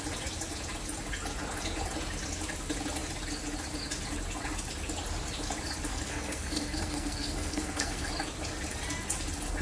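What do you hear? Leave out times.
Steady running-water sound, like a tap or a trickle.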